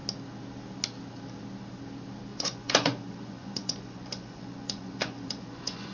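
Scattered sharp clicks of a computer mouse and keyboard, about a dozen, with a quick loud cluster about two and a half seconds in, over a faint steady low hum.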